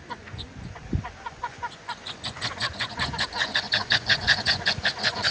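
A flock of flamingos honking. Short calls come sparsely at first, then about one and a half seconds in they thicken into a rapid, continuous chatter from many birds.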